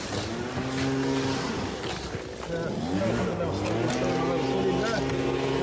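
Lawnmower engine running steadily, its pitch shifting a little, with voices in the background.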